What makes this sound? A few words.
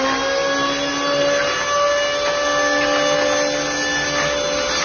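plastering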